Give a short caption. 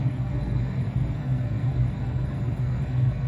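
Steady low mechanical hum with a hiss over it, kitchen noise around a pot cooking on a gas stove.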